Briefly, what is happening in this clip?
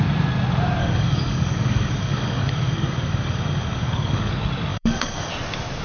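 Kitchen handling sounds over a steady low background rumble.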